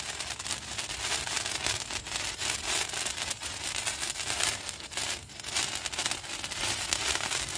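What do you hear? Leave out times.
A pair of hand-held wire sparklers burning, giving a steady crackling hiss full of tiny pops as they throw sparks.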